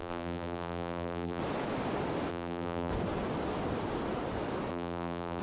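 Small surf waves washing over the sandy beach shallows, a steady hiss of water.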